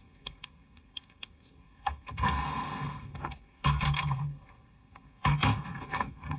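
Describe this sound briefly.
A screwdriver, small screws and a metal drive caddy being handled, giving a stream of small light clicks and taps.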